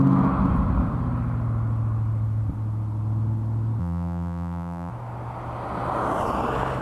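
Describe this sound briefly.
BMW E30's M60B40 V8 running through its custom dual stainless exhaust with X-pipe and Powersprint mufflers.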